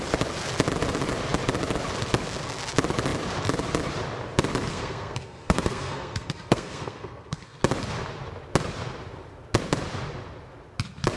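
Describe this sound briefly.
Fireworks finale barrage.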